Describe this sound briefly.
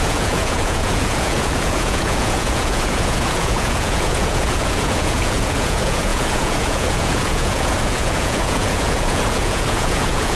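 Steady rushing noise, even and hiss-like.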